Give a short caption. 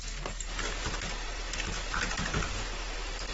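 Computer keyboard typing and clicking.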